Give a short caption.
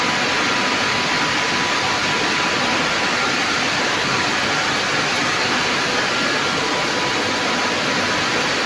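Reverse-osmosis plant machinery running at full flow: a loud, steady, even rush of pump and water noise with a faint steady hum running through it.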